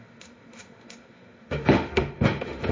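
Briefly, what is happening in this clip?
Hand-held vegetable peeler scraping a potato in short, quick strokes, a faint click each stroke.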